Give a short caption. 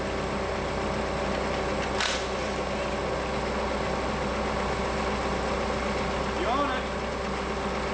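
Clark forklift engine running at idle.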